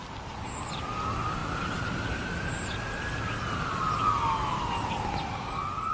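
Ambulance siren wailing, its pitch sliding slowly up and down, growing louder over the first second or so, over a low rumble.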